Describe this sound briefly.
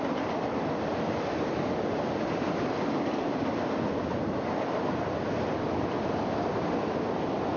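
CN freight train passing close by.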